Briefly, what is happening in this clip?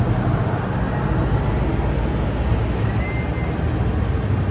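Road traffic going by: a continuous, steady low rumble of car engines and tyres.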